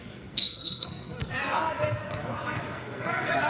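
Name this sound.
whistle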